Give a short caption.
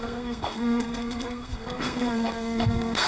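A housefly buzzing in a few spurts with a slightly wavering pitch, cut off by one sharp hand slap as it is swatted between two palms.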